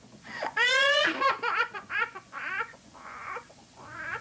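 Toddler crying: one long, high wail about half a second in, then a run of shorter sobbing cries that grow fainter.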